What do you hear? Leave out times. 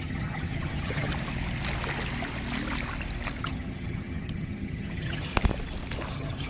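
Shallow seawater lapping and washing through seaweed over a rocky reef flat, with a hiss that swells and fades. A steady low rumble runs underneath, and there are a few sharp knocks.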